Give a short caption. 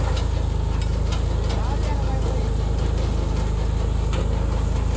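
Tractor diesel engine running steadily under load while pulling a tractor-mounted groundnut digger through the field.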